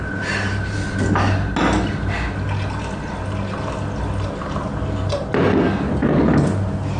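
Water poured from a glass pitcher into a drinking glass, with knocks of glass set down on a wooden counter, the loudest near the end.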